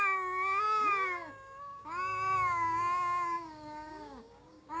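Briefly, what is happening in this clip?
Two orange tabby cats yowling at each other in a threat standoff before a fight: long drawn-out calls that waver in pitch, about five of them with short breaks between, the two voices overlapping.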